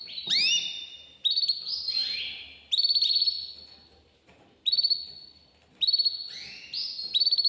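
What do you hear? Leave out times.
Canary singing.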